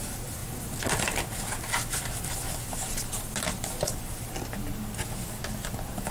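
Tarot cards being handled on a table: a scatter of light clicks and rustles in a few short clusters, over a steady low hum.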